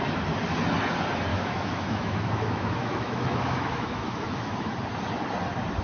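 Steady outdoor traffic rumble: low road noise with a faint hiss, easing off slightly, and a short low thump about five and a half seconds in.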